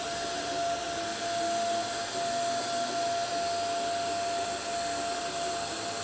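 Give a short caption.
Small handheld vacuum cleaner running steadily with a high motor whine, drawing dust out of a fabric carbon air-purifier filter through its hose and brush nozzle.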